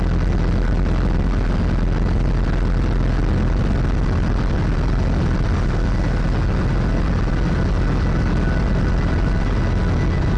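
Float plane's engine and propeller running, a loud steady noise heavy in the low end that starts abruptly.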